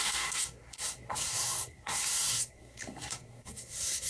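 Plastic squeegee card scraping over a paper-feel screen protector on an iPad, pushing out air bubbles: several bouts of scraping with a few sharp clicks. Near the end, a cloth rubbing over the protector.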